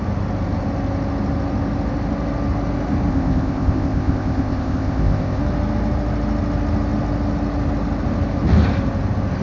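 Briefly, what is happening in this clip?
Bus engine and road noise heard from inside a moving bus: a steady rumble with a hum that shifts up and down in pitch a few times, and an occasional sharp knock or rattle from the body.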